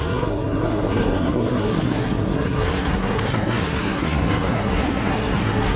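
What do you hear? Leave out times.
Heavy wind rush on a helmet camera's microphone from an Aprilia sport bike ridden at speed, with the motorcycle's engine running underneath.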